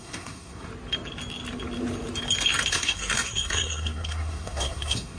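Keys on a key ring jangling as a key is worked in a door's cylinder lock to unlock it, with a sharp metallic click about three seconds in.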